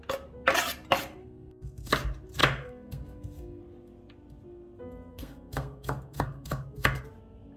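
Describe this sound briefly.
Kitchen knife chopping onion on a wooden cutting board: runs of sharp knocks as the blade hits the board.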